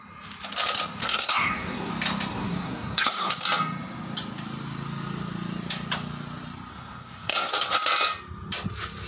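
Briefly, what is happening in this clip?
Metal hand tools clinking and knocking against a motorcycle's rear-wheel fittings as it is taken apart for a puncture repair, in quick irregular taps.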